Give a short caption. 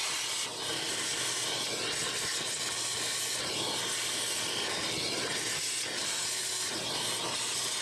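A steady, loud hiss that holds level throughout, with no clear rhythm or single knocks.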